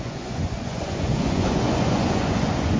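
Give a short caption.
Atlantic surf breaking on a sandy beach.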